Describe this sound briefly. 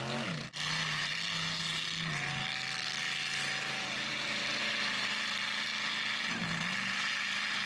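Mega truck's engine running hard under throttle, its note mostly steady with brief dips in pitch.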